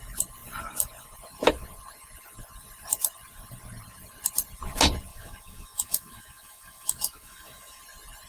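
Computer mouse clicks, several of them in quick pairs, as menus are opened. There are two louder knocks, the louder about four and a half seconds in.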